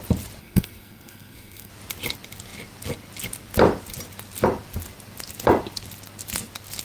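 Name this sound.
basting brush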